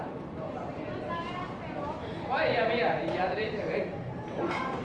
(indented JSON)
{
  "title": "Mercado Público de Lorica - Cordoba - Colombia",
  "date": "2015-09-03 09:38:00",
  "description": "Mercado Publico de Lorica en Cordoba - Colombia durante el rodaje documental de la ESTRATEGIA DE COMUNICACIÓN Y SU\nIMPLEMENTACIÓN, PARA LA PROMOCIÓN DE DERECHOS ECONOMICOS SOCIALES, CULTURALES, EXIGIBILIDAD DE DERECHOS Y ACCESO A LA JUSTICIA DE LAS VÍCTIMAS DEL CONFLICTO.",
  "latitude": "9.23",
  "longitude": "-75.82",
  "altitude": "8",
  "timezone": "America/Bogota"
}